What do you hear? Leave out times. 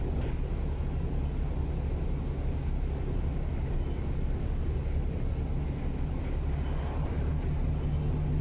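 Alexander Dennis Enviro400 double-decker bus under way, heard from the upper deck.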